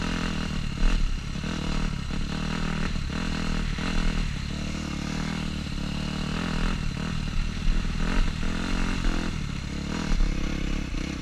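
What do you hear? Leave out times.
Dirt bike engine heard from the rider's helmet, revving up and down as the bike is ridden over rough dirt, with short knocks and rattles from the bumps.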